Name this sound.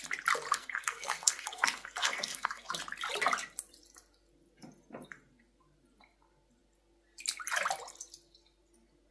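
water splashing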